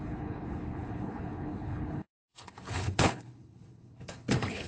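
Steady outdoor background noise with a constant hum. After a sudden cut, a refrigerator door is opened and things on its shelves are handled, with a few sharp knocks and clicks.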